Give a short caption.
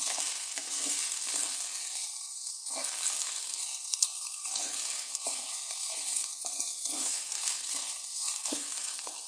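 Minced beef and tomato paste sizzling in a nonstick frying pan, stirred and scraped over and over with a wooden spatula as the paste is fried to bring out its colour.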